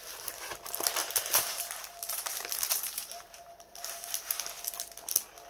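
Clear plastic sleeve around a diamond-painting canvas crinkling and rustling in irregular soft crackles as the canvas is handled and flattened out.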